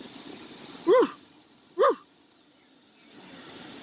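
A dog barking: two short, loud barks about a second apart, over a low steady hum.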